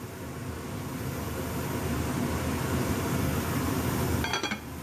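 Aluminum pot lid set down on a metal skillet with a brief metallic clink and ring about four and a half seconds in, over a steady low rushing noise.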